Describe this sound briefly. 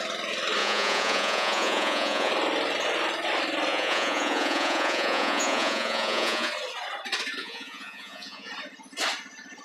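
Hayter 19/40 ride-on garden tractor's 19 hp V-twin engine running.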